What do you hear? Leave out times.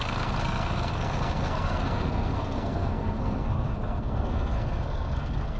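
International Harvester TD-24 bulldozer's 1091-cubic-inch UD-1091 pre-cup diesel engine running steadily on diesel after its gasoline start, firing evenly on all cylinders.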